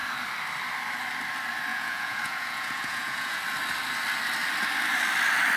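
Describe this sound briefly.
N scale model train with DCC sound running on the layout.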